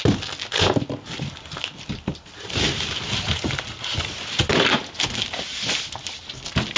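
Unpacking a boxed minibike: several sharp knocks and thuds of parts and packaging being handled, the loudest about two-thirds of the way through, with crinkling and scraping of packaging in between.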